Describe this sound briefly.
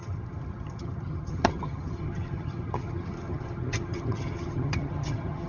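Tennis racket striking the ball in a rally.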